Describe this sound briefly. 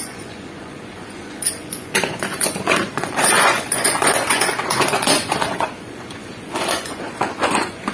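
Bangles clinking and jangling against one another while being put into a clear plastic storage box, with plastic clicks as the box is handled. A few scattered clicks come first.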